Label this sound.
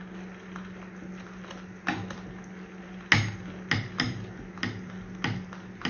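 fishing reel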